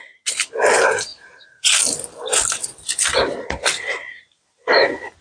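A person breathing hard in short, irregular huffs, winded from walking uphill.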